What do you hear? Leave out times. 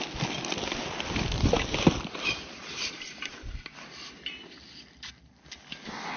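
Rummaging through a nylon backpack and crinkling a clear plastic bag of soft-plastic fishing baits: irregular fabric rustling and plastic crackling with scattered small clicks and knocks.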